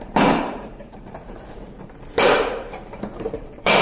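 Plastic radome clips on a PMP 450d dish antenna snapping into place as the radome is pressed on. Three loud, sharp clicks, one to two seconds apart, each dying away quickly.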